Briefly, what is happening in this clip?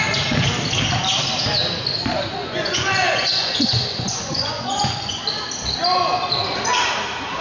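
Basketball game in a gymnasium: a ball bouncing on the hardwood floor among players' and spectators' voices, all echoing in the large hall.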